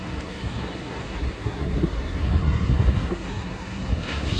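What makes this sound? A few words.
traffic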